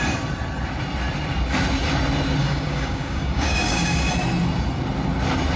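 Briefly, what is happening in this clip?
Stadler GTW diesel light-rail train pulling away around a tight curve: a steady low diesel engine drone and wheels running on the rails.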